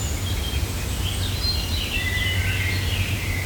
Soundscapes > Nature
250418-15h00-18h07 - Gergueil Combe du Moulin woods
Subject : One out of three recordings of "Combe du Moulin" Between Gergueil and Poisot. Date YMD : 2025 04 18 Location : Gergueil France. Hardware : Zoom H5 stock XY capsule. Weather : Processing : Trimmed and Normalized in Audacity.
Cote-dor, spring, H5, Zoom-recorder, April, Rural, Zoom-brand, nature, Gergueil, Bourgogne-Franche-Comte, birds, ambience, field-recording, 2025, 21410, forret, ambiance, Forest, country-side, France